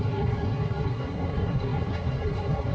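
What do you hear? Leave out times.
Inside the cab of a CC 206 diesel-electric locomotive under way: a steady low rumble of the engine and wheels on the rails.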